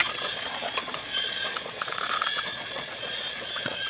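A steady high-pitched chorus of calling animals, with scattered light clicks and knocks.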